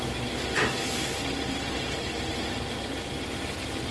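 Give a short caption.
Alarko Aldens condensing combi boiler running with a steady mechanical hum.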